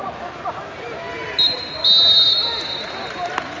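A referee's whistle: a brief chirp about one and a half seconds in, then a louder, steady high-pitched blast about two seconds in, its tone lingering faintly afterwards. It stops the wrestling on the mat.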